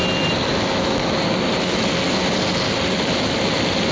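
KTM RC 200 single-cylinder engine held at steady high revs near top speed, about 140 km/h, buried in a loud, even rush of wind on the microphone.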